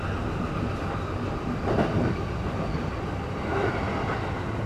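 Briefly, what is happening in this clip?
E531 series electric train running, heard from behind the driver's cab.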